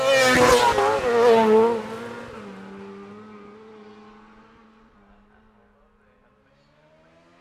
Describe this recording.
the steve henshaw gold cup 2022 ... sidecar practice ... dpa 4060s on t'bar on tripod to zoom f6 ...